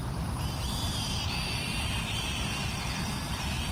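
Petrel FPV quadcopter's motors and propellers whining, the pitch rising and falling as the throttle changes.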